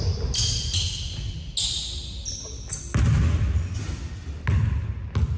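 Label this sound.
basketball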